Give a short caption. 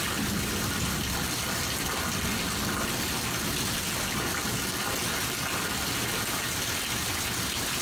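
Steady heavy rain falling on a lawn, an even hiss of drops.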